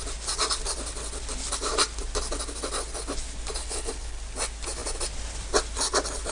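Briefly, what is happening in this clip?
Extra-fine steel nib of a counterfeit Lamy Dialog 3 fountain pen writing quick cursive on notebook paper: an irregular run of short scratching strokes. The nib writes wet and without skipping.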